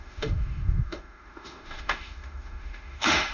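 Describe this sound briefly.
Plastic retaining clips of a BMW F31's chrome window trim snapping loose as the trim strip is pried off with a plastic trim tool: scattered light clicks.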